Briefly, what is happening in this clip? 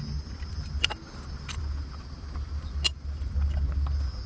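Scattered sharp clicks and knocks of an e-bike's battery cover being pressed and snapped into place on the down tube, over a steady low rumble.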